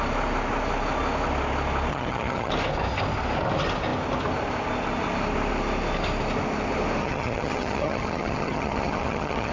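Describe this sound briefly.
Front-load garbage truck's diesel engine running steadily while it services a dumpster, with several sharp metal bangs and clanks from the dumpster and lift arms during the pickup.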